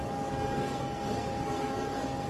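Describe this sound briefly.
Stu Blattner raise-bore drill rig running: a steady, loud mechanical din with a constant high-pitched whine over it.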